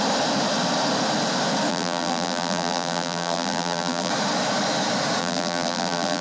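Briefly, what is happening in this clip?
Pink noise test track played loud through Hertz motorcycle speakers driven by a Hertz SP4.900 amplifier.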